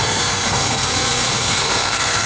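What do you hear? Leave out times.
HVAC vacuum pump running steadily on a heat pump system that is under deep vacuum, with clicks and knocks as the manifold and service-port valves are handled to isolate the system before the pump is shut off.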